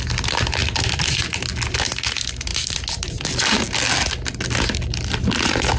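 A Panini Score football card pack's wrapper being torn open and crinkled by hand: a run of irregular rips and rustles.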